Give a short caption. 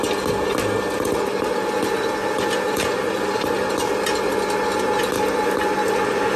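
Presto PopLite hot-air popcorn popper running, its fan motor giving a steady hum and rush of air.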